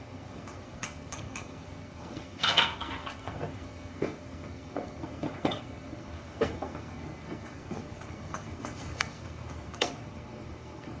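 Scattered light clicks and taps of a screwdriver, screws and small parts being handled against the metal cabinet of a fire alarm control panel as its keyboard board is fitted back in place. A small cluster of clicks comes about two and a half seconds in, with single ones spread through the rest.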